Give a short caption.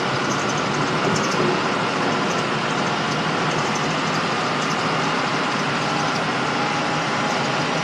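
Bus engine and road noise heard steadily from the driver's cab at highway speed.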